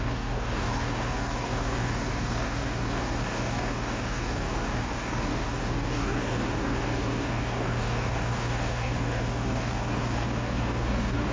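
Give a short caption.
An engine idling steadily, an even low hum that does not change.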